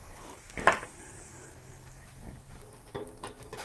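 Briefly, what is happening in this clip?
Raw chicken wings sizzling faintly on a hot grill grate, with light scattered clicks of metal tongs against the grate.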